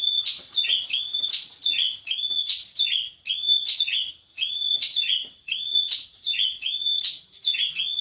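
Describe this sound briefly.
Prenjak wulung, a prinia, calling over and over.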